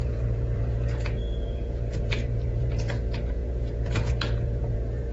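Scattered light clicks and ticks of a screwdriver turning the small screws in a plastic Legrand L21-30C connector housing, over a steady low hum.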